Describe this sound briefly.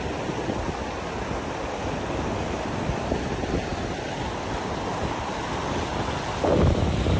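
Choppy water splashing and breaking against shoreline rocks, with wind rushing over the microphone.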